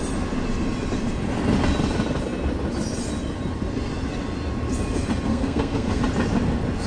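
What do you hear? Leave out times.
CSX intermodal freight train's double-stack container and trailer cars rolling past at speed: a steady rumble of steel wheels on rail, with scattered sharp clicks and clanks and a faint steady high whine.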